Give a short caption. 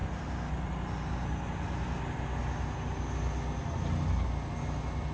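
Heavy-haul diesel truck running steadily as it slowly pulls a long bridge beam on a multi-axle trailer, a deep, steady rumble.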